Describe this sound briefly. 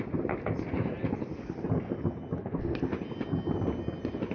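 Fireworks going off in a dense, continuous barrage: many overlapping sharp bangs and crackles over a low rumble, with no pause.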